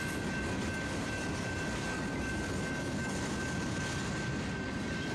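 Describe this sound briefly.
Freight train of covered hoppers and tank cars rolling past a grade crossing: a steady rumble and clatter of wheels on rail. A thin, steady high tone sits above it.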